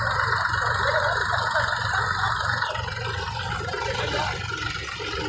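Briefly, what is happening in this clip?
Two small three-cylinder diesel tractor engines, a Mahindra 275 DI XP Plus and a Massey Ferguson 1035 DI, running steadily at about 1000 rpm while the tractors are driven in reverse.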